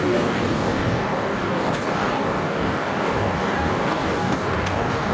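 A dense, steady wash of noise with indistinct voices in it, like traffic or a busy crowd, and a few faint clicks.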